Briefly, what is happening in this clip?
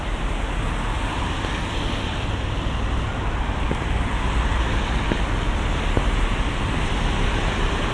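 Traffic on a wet street with a steady hiss.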